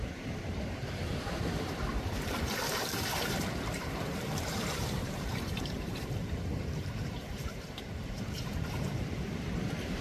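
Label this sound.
waves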